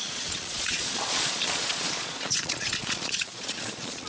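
Dry grass on a layout blind rustling and scraping as a hunter climbs out, then a quick run of crunching steps in snow near the end.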